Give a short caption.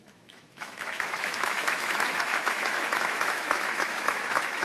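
A few faint scattered claps.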